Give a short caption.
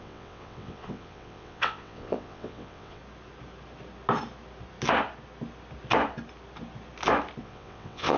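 Kitchen knife coarsely chopping green chili peppers on a wooden cutting board.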